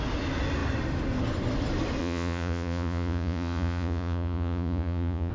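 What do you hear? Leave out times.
Freight train of double-stack intermodal well cars rolling past: the steel wheels on the rails make a loud, steady running noise with clatter from the cars.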